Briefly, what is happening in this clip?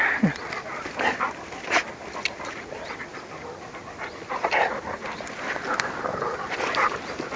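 Dogs panting close to the microphone, with many short irregular noises as they jostle around.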